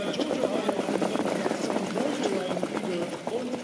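Hoofbeats of several trotters pulling racing sulkies over a sand track, a rapid, irregular clatter as the field passes close by, with voices underneath.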